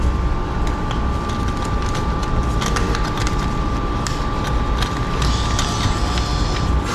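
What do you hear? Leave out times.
A vending machine's bill acceptor whirring and clicking as it draws in a banknote, over a steady background of street traffic.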